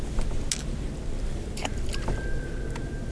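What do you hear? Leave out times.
Low rumbling noise with scattered sharp clicks and light knocks from a baitcasting reel and flipping rod being worked on a boat deck.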